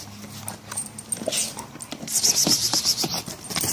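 Metal chain on a chained Belgian shepherd dog clinking and rattling as the dog moves about, with a burst of fast jingling about two seconds in that lasts around a second, among scattered light clicks.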